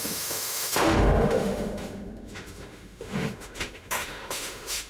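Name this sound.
firecracker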